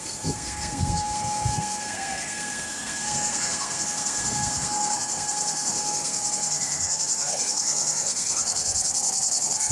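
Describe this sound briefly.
Cicadas singing in the trees.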